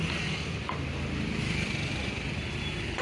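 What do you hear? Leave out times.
Meat cleaver chopping roasted pork ribs on a thick wooden chopping block.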